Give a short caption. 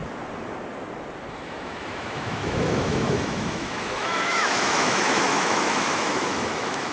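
Sea waves washing onto a beach, swelling and falling back in slow surges, with some wind.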